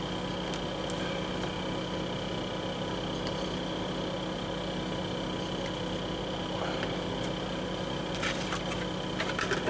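Steady mechanical hum of the workbench room, even and unchanging, with a few faint clicks near the end.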